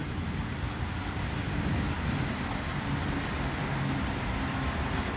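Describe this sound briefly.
A freight train, hauled by a red SBB electric locomotive and made up of container and tank-container wagons, passing close by with a steady rumble of wheels on rail.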